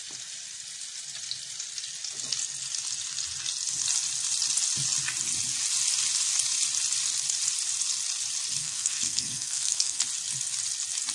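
Butter melting and sizzling in a hot frying pan, foaming as a spatula pushes the lump around. The sizzle grows louder about three and a half seconds in, then holds steady.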